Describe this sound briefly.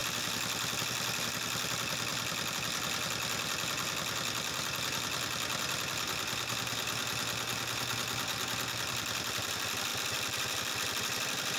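Commercial multi-needle embroidery machine running, its needle stitching at a steady, rapid, even rate.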